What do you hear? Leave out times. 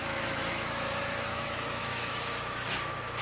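Peterson WPF swing-blade sawmill's engine running at working speed while its circular blade cuts through a log, a steady engine note mixed with cutting noise.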